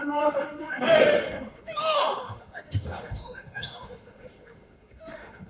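People's voices echoing in a gymnasium, then a basketball bouncing on the hardwood court a few times about halfway through.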